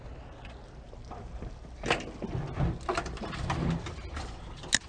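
Several sharp clicks and knocks from a spinning rod and reel being handled, the sharpest just before the end, over a low steady rumble.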